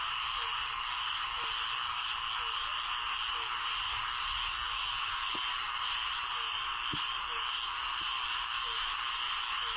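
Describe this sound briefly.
Swamp frog chorus: many frogs calling at once in a dense, steady trilling.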